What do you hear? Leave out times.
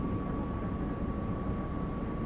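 1996 Nova Bus RTS with a Cummins C8.3 diesel, heard from the rear of the cabin, running steadily. The engine note is mostly low-pitched, with a thin steady whine above it.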